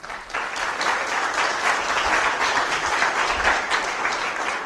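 Audience applauding, a dense patter of many hands clapping that builds quickly at the start and then holds steady.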